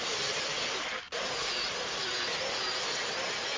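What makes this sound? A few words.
angle grinder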